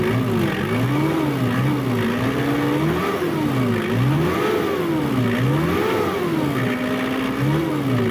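Mitsubishi 4D56 turbo diesel engine revved from idle about six times, its pitch rising and falling with each blip. It exhausts through a resonator and tailpipe only. There is a slight popping in the exhaust note, but the engine is slow to answer the throttle, which the mechanic puts down to the injection pump not yet being set right.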